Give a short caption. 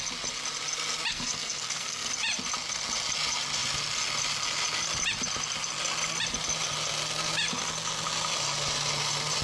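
Battery-operated Trumpet Monkey toy running.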